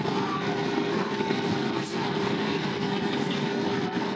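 Steady cabin noise of a jet airliner in flight: the drone of the engines and the rush of air over the fuselage, with a constant hum.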